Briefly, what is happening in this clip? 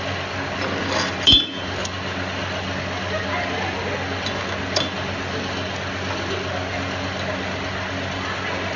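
Steel tooling clinking against the metal table and spindle of a wood shaper as its cutter and collars are fitted: a handful of sharp metallic clinks.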